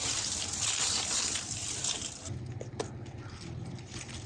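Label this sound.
animal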